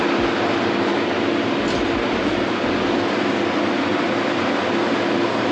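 Steady loud whir of a blast chiller's fans and refrigeration unit, an even rushing noise with a constant hum underneath.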